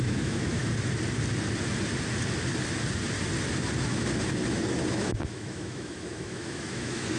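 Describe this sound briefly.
Heavy rain pouring down in a thunderstorm, with gusting wind and a low rumble throughout.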